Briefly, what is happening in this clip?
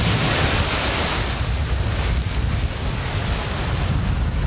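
Strong wind buffeting the microphone as a steady low rumble, with the engine and propeller of a light single-engine plane faintly audible underneath.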